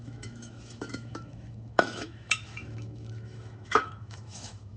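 Metal exhaust parts clinking and clanking as they are handled, with four sharp clanks that ring briefly in the second half over a steady low hum.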